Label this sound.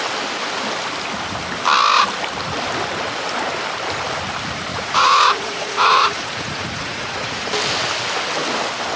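surf and birds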